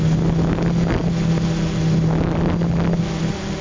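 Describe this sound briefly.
DJI Phantom FC40 quadcopter's motors and propellers humming steadily in flight, picked up by the camera on board, with wind rushing over the microphone. The hum's pitch wavers and dips a couple of times.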